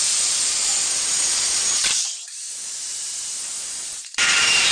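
Handheld circular saws cutting through plywood, a loud steady whine and rasp of the blade in the wood. It drops in level about two seconds in, then jumps back abruptly, loud again, a little past four seconds.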